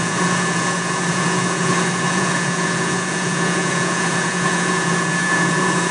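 Stand mixer running at a steady speed, whisking egg whites to a foam for Italian meringue: a constant motor whine with no change in pitch.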